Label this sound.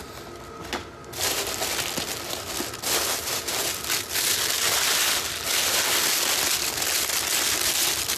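tissue paper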